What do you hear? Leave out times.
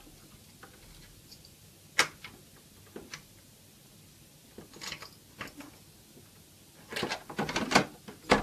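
Plastic cat flap worked by a cat pushing through it: a few single clicks.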